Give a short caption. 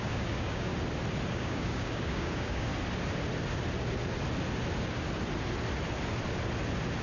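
Cirrus SR22 single-engine propeller plane in cruise flight: a steady, loud rush of airflow over the engine's low drone.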